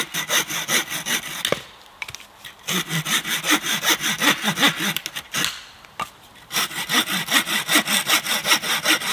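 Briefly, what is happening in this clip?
Folding saw cutting through a thin stick with rapid back-and-forth strokes, in a string of short bouts with brief pauses. The saw is held still between the knees and the wood is drawn across the blade.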